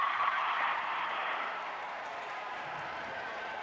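Gym crowd cheering and applauding a made three-pointer, loudest at first and dying down over about two seconds.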